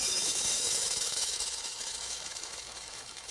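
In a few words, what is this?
sizzling pot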